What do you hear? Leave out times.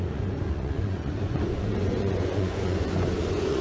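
Jeep hy-rail vehicle rolling along railroad track: a steady low rumble of its engine and rail wheels on the rails.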